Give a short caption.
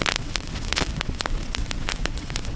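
Vinyl record surface noise in the quiet groove between two tracks: irregular clicks and pops over a low hum.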